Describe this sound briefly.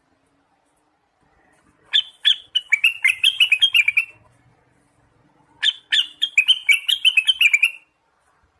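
Orange-spotted bulbul (cucak wilis) singing in repeated bursts of quick chattering notes.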